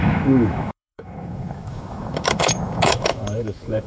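The echo of a hunting rifle shot dies away over the hills. About two and a half seconds in comes a quick series of sharp metallic clicks and clatter: the rifle's bolt being worked to chamber another round for a follow-up shot.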